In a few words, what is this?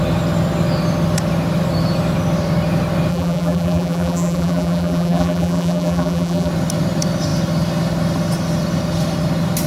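steam locomotive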